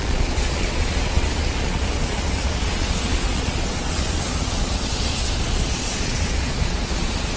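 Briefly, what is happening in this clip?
City street traffic on rain-wet pavement: a steady low rumble of engines with passing cars swelling up in tyre hiss several times.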